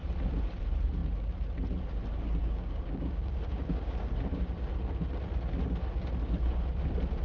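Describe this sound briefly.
Heavy rain on a car's roof and windshield, heard from inside the cabin over the steady low rumble of the car driving on wet road.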